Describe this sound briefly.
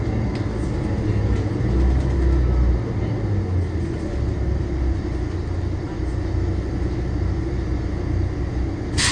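Inside a Volvo B12BLE city bus: the diesel engine and drivetrain running, their low rumble rising and falling as the bus slows and moves off, over a steady air-conditioning drone.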